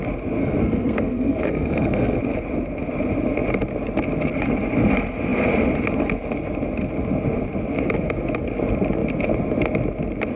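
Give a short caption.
Dog sled being pulled through deep fresh snow while breaking trail.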